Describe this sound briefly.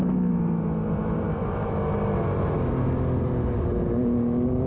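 Triumph Daytona 675 inline three-cylinder engine at racing speed, revving up through the gears in steps and dropping away on braking, again and again.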